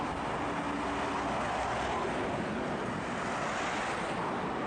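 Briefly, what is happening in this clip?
Road traffic: cars and a bus driving past close by, a dense steady noise that swells as each vehicle goes by.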